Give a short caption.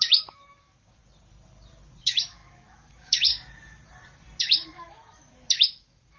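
Caged bar-winged prinia (ciblek) calling.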